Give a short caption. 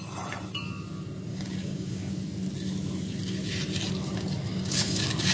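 A metal spoon scraping the pulp out of a bael fruit's hard shell into a stainless steel bowl. It opens with two sharp clinks of metal on the steel bowl.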